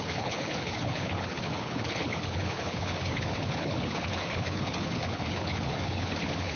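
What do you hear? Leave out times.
Transit mixer truck's diesel engine running steadily while it discharges concrete down a corrugated metal chute into steel crash-barrier formwork.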